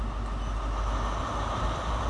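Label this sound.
diesel locomotive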